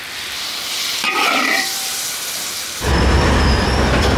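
Hiss of hot, steaming braised pig trotters being spooned from the wok onto a plate, with a metal spoon clinking against the plate about a second in. About three seconds in the sound cuts abruptly to a steady low rumble with a faint high whine.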